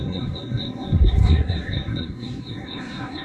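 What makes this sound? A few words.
bird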